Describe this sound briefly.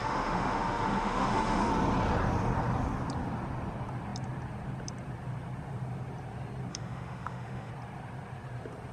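A vehicle passing by.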